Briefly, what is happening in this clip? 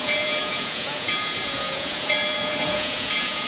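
Narrow-gauge Baldwin steam locomotive No. 340 hissing steadily as steam vents from around its front cylinders while it creeps forward. Short ringing tones recur through the hiss.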